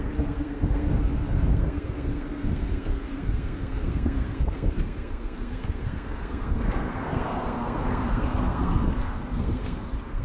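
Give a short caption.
Wind rumbling on the microphone of a bicycle-mounted camera while riding along.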